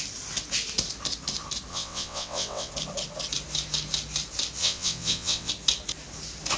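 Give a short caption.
Fine-mesh metal sieve tapped and shaken over a glass bowl as flour sifts through.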